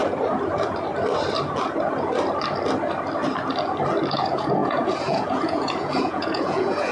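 A person chewing a mouthful of crispy batter-fried potatoes with their mouth closed, making small irregular crunches and mouth noises. Sharper crunches come about half a second and a second in.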